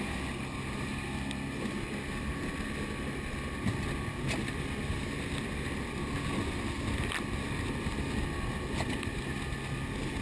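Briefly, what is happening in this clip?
Steady rush of wind on the microphone and water streaming past a moving inflatable boat on choppy sea. A few sharp knocks of spray or the hull slapping the waves break through now and then.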